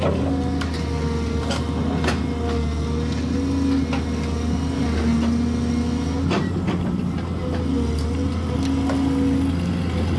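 Kobelco excavator's diesel engine running steadily close by, its hum shifting slightly in pitch as the hydraulics hold and move the bucket against the top of a spruce. A few sharp knocks stand out along the way.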